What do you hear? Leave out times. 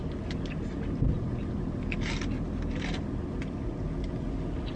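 A person chewing a bite of burger, with its foil wrapper crinkling now and then, over the steady low hum of a car interior.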